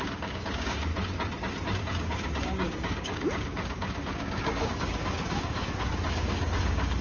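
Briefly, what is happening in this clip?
An engine running steadily with a loud low hum amid street noise.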